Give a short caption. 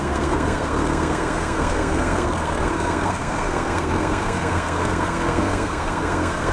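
Enduro dirt-bike engine running steadily at fairly low revs while riding up a rocky trail, with noise across the range over it.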